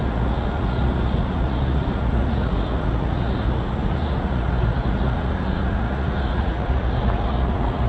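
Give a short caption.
Wind buffeting the microphone in a steady low rumble that flickers in loudness.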